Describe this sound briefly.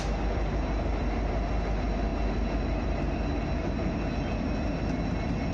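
Several Norfolk Southern diesel-electric locomotives passing close by, their engines running with a steady low rumble.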